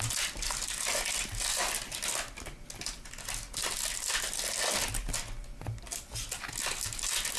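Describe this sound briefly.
Upper Deck hockey trading cards being slid and flipped through by hand, with crinkling and tearing of foil pack wrappers, in faint irregular bursts.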